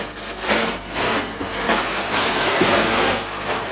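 Plastic packing wrap rustling and crinkling in irregular swishes as hands dig through it inside a cardboard box.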